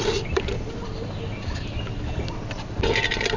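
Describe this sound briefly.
Handling noises: a pot and plastic bottles being set down and arranged on the ground, with a few scrapes and knocks.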